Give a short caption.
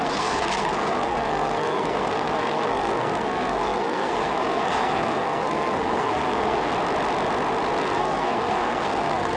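Loud steady rush of airflow on the onboard microphone of an electric RC plane in flight.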